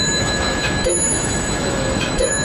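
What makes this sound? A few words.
chime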